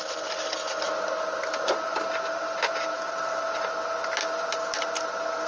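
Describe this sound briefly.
Aluminium foil crinkling as it is laid and pressed over a frying pan, over a steady kitchen hum.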